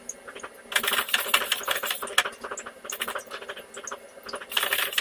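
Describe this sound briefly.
Small dry grains rattling against a metal pot as a spatula stirs them while they roast, in three bursts of rapid clicking.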